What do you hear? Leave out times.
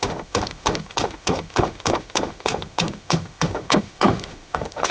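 Scattered wooden knocks and clatter of split poles and boards being handled.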